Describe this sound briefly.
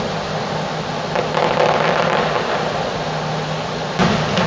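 Fireworks shells bursting with sharp booms.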